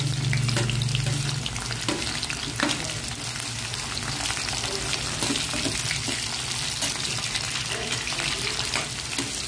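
Garlic and sliced red onion sizzling as they fry in hot oil in a wok, with a metal spatula stirring and scraping against the pan now and then in short clicks.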